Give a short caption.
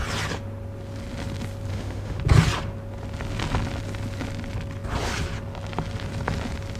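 Hands crushing and pressing powdery, crumbled gym chalk: three soft crunching, hissing bursts.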